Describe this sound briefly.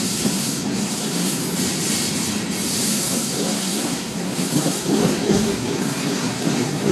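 Freight cars rolling slowly over a steel railroad bridge overhead: a steady rumble of wheels on rail, with high-pitched wheel squeal rising and fading several times and occasional knocks.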